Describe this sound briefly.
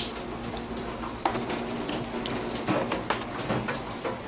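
Large stainless steel mixing bowl knocking and clattering as gloved hands toss raw beef strips with chopped green onions.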